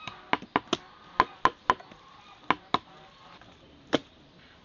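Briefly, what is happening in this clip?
Hand work on a clay mud oven under construction.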